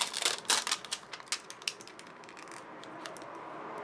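Sheet of clear photopolymer stamps on its plastic carrier crackling and clicking as it is flexed and handled. A quick run of sharp clicks comes in the first two seconds, then it turns fainter.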